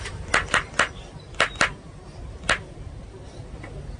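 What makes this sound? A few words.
owl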